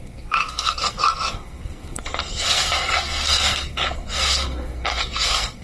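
Metal clicking and scraping as an old four-jaw lathe chuck is handled and turned round on the workbench: a quick run of sharp clicks about half a second in, then several stretches of scraping.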